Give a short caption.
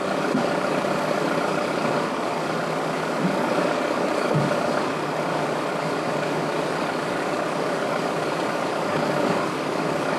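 Heavy diesel rescue vehicles idling with a steady hum.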